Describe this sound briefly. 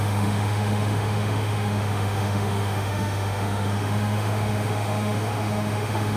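CAT D6R XL bulldozer's diesel engine running steadily as it pushes brush.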